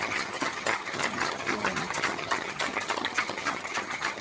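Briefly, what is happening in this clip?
Applause from a room full of people clapping steadily together.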